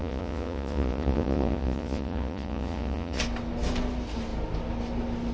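City bus engine running, heard from inside the passenger cabin: a steady low rumble with a constant hum, and two brief hisses about three and a half and four seconds in.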